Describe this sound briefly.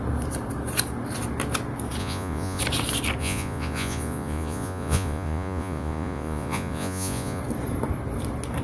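A small paper information booklet from an iPhone box being handled and its pages flipped.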